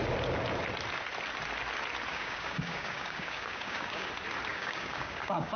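Audience applauding, loudest at the start and slowly dying away; a voice speaks briefly near the end.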